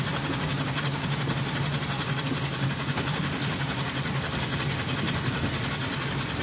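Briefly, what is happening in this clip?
Burrell steam traction engine running steadily as it travels along the road, heard close up from on board: a continuous mechanical running noise with no pauses or changes.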